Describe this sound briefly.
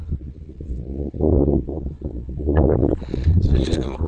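Wind buffeting the microphone with a low, uneven rumble.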